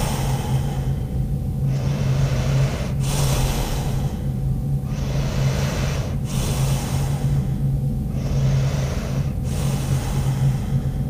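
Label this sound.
breathing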